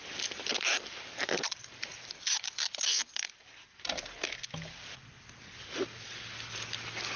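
Masking tape ripped off the roll in several short rasping pulls and wound around a bundle of twigs, followed by softer scratching of a pen writing on the tape.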